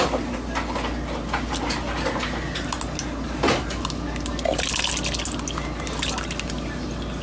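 Kitchen work sounds: scattered clinks and knocks of pots and utensils, with a brief spell of splashing water about four and a half seconds in.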